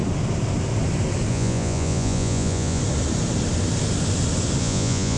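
Hot air balloon propane burners firing: a loud, steady rushing noise whose hiss grows stronger about half a second in and eases near the end.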